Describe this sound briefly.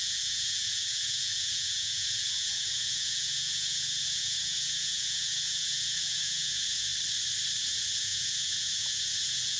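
Loud, steady insect chorus: a continuous high-pitched drone of many insects, unchanging throughout.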